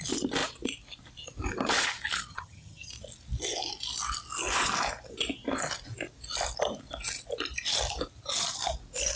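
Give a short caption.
Close-miked eating sounds: biting and chewing a spicy mala snack sheet, with uneven wet smacks and sharp mouth clicks.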